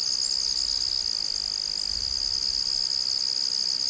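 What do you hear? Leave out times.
A steady, high-pitched chorus of trilling insects.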